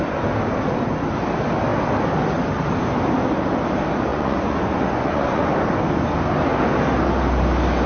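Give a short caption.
Distant steady engine drone, growing gradually louder.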